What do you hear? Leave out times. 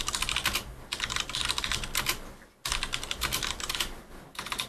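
Typing on a computer keyboard: quick, irregular key clicks in short runs with brief pauses.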